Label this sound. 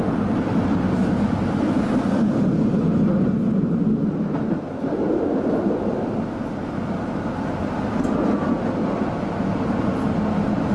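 tram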